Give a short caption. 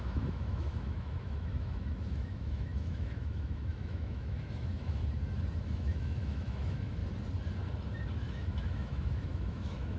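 Freight cars of a manifest train rolling past with a steady low rumble of wheels on rail.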